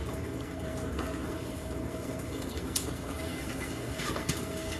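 Eggs frying in a hot, lidded pan, a faint steady sizzle under a thin constant hum, with a few soft clicks of a spoon scraping avocado from its skin and a knife set down.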